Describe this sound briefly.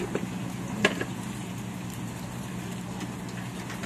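A few sharp metallic clicks and knocks from an aftermarket motorcycle exhaust canister being handled and fitted onto its elbow pipe.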